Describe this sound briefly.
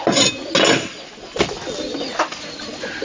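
A cleaver chopping through a roasted bird on a wooden board.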